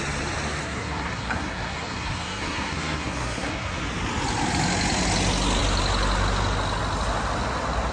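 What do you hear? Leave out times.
Street traffic: vehicles driving past one after another.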